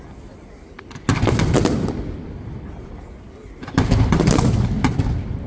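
Aerial firework shells bursting in two volleys, about a second in and about four seconds in. Each volley is a quick run of sharp bangs with a low rumble dying away after it.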